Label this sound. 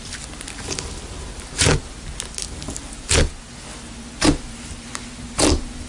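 slime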